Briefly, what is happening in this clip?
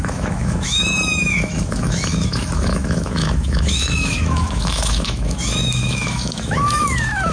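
Kittens mewing repeatedly.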